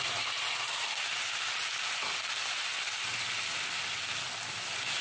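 Chopped mixed vegetables sizzling in hot oil and butter in a frying pan on high flame: a steady hiss.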